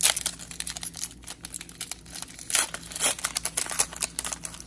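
Plastic trading-card pack wrapper being torn open and crinkled by gloved hands, a rapid run of crackles with a few louder tears.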